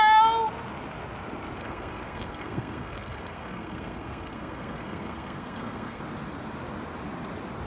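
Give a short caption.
Steady noise of moving across bumpy outdoor pavement.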